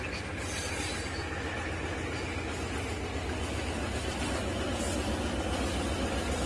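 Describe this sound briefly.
Steam-hauled vintage passenger train moving past on the rails, its wheels and carriages clattering in a rapid rhythm.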